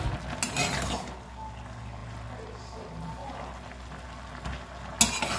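Metal spatula stirring spinach and mixed vegetables in a metal pan of steaming vegetables, with two short scraping bursts, one about half a second in and one near the end.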